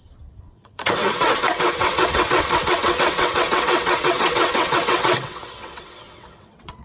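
Renault Scenic's four-cylinder petrol engine cranked over on the starter motor for about four seconds with a compression gauge fitted to one cylinder, a fast, even beat as each compression stroke comes round. It does not fire, and cranking stops suddenly, followed near the end by a few sharp clicks.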